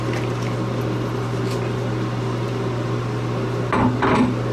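A bottle of apple cider vinegar being shaken by hand over a steady low hum. About four seconds in, two loud clunks sound, something handled on a hard surface.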